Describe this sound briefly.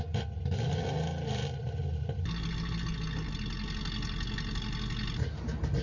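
Classic car engine running and being revved, in short edited cuts.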